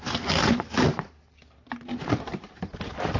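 Cardboard shipping box being handled and torn open: irregular scraping, tearing and crinkling noises, with a brief quiet pause about one and a half seconds in.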